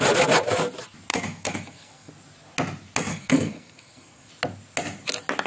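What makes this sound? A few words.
hand saw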